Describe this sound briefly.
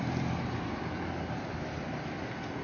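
Honda PCX 160's single-cylinder engine idling steadily.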